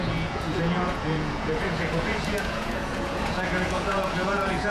This mall is located next to the Parque de la Reserva de Lima, which has a history Reserve in honor of the reserve troops that participated during the War of the Pacific in the defense of the city of Lima. At the present time, the circuitomagico de las aguas, an icon of the city of Lima and symbol of the recovery of Lima's public spaces, operates. The integration mall also borders the national stadium of Peru, and with a church, a mall that is full of culinary mixtures for the delight of its public.